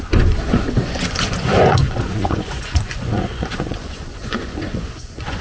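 Black rubber hoses being handled and pulled loose inside an open furnace cabinet. A knock comes just after the start and a louder rustling scrape about two seconds in, followed by faint scattered clicks and rubbing.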